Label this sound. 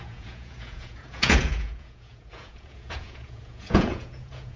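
door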